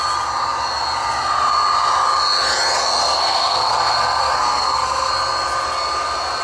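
Model Amtrak F40PH train with passenger cars running past on model track: a whirring rush of wheels on rails that swells, loudest about two and a half seconds in, and fades as the cars go by.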